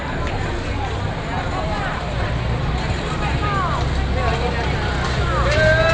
Zhongshan Rd., 苗栗縣後龍鎮 - Walking in the market
Traffic sound, Market sound